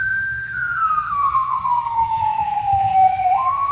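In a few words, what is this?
siren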